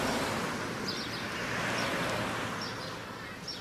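Outdoor ambience of birds chirping: a string of short, high chirps over a steady background hiss.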